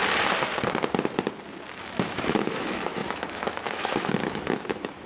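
Fireworks display: a rapid, irregular string of sharp bangs and crackles from aerial shells bursting. It opens with a hiss lasting about a second.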